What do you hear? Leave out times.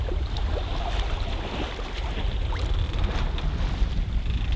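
Sea water rushing and splashing along a 1988 Sabre 30 sailboat's hull under way, with wind buffeting the microphone in a steady low rumble.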